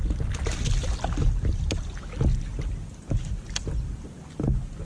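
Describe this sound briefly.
Gusty wind buffeting the microphone as a low rumble that surges and eases, with scattered small clicks and knocks of fishing tackle being handled on a kayak.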